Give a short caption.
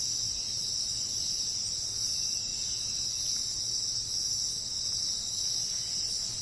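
A dense, steady, high-pitched insect chorus.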